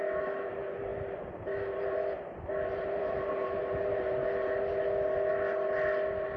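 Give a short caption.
Canadian Pacific 4-6-2 No. 1201's steam whistle sounding a chord of several notes.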